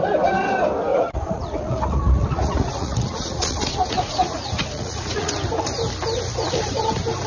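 Minh Du breed chickens clucking, their calls wavering in pitch, with a few sharp chops as grass stalks are cut with a knife.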